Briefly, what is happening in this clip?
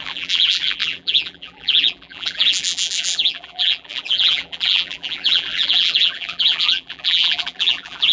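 A flock of budgerigars chattering and warbling nonstop in quick, high twittering calls. Three short low thuds sound through it.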